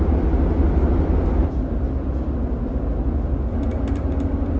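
Steady low rumble of a ferry's engines carried through the hull, heard inside the ship, with a few faint ticks about three and a half seconds in.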